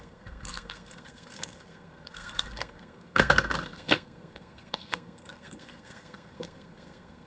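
Paper and card being handled and pressed onto a junk journal page: light taps, clicks and rustles, with a louder burst of paper rustling about three and a half seconds in.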